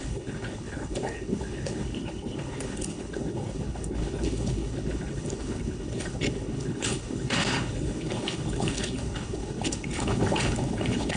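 Pot of chicken soup simmering steadily while pieces of croissant dough are dropped in by hand, with small soft clicks and one sharp knock about seven seconds in.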